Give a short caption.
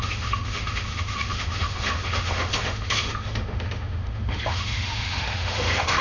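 Wire whisk beating a thick roux-and-milk bechamel base in a stainless saucepan: rapid wet scraping and clicking against the pan over a steady low hum.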